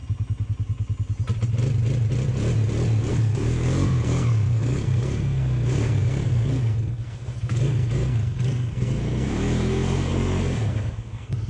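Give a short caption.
Motorbike engine running steadily.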